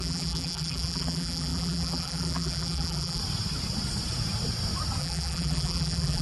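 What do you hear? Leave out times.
Steady high-pitched drone of forest insects over a low rumble.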